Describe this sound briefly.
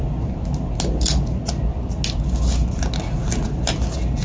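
Thin plastic protective sleeve crinkling as it is slid off a smartphone, with a few sharp crackles and clicks.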